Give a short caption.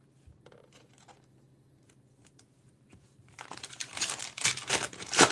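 Trading-card pack wrappers from 2024 Topps Heritage Baseball being torn open and crinkled by hand, in two bouts.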